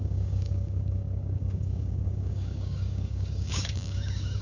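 Fishing boat's engine running with a steady low drone, and a short sharp burst of noise about three and a half seconds in.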